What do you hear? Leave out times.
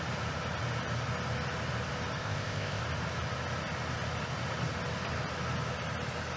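Steady mechanical whir and hum with a faint steady whine, from the car's R744 (CO2) air-conditioning system running on maximum cooling, its electric compressor and fan.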